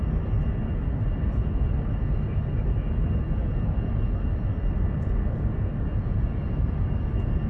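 Steady low rumble and hiss of a large indoor sports hall's background noise, with faint steady high tones running through it.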